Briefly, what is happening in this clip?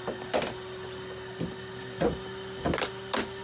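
Handling noises on a stainless-steel exam table during a cat's treatment: a handful of sharp clicks and knocks.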